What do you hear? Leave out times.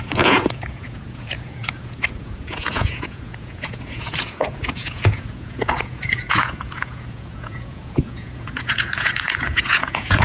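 Hands handling earbud packaging and accessories: scattered clicks and taps with short crinkling, tearing rustles of cardboard and plastic.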